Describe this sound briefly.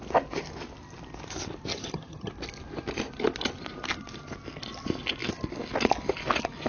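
Close-miked chewing and wet mouth sounds of someone eating naan dipped in butter chicken sauce, with many sharp smacks and crunches.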